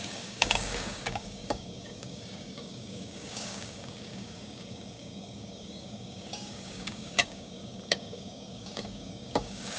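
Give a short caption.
Cooking over a gas stove: a steady hiss and sizzle.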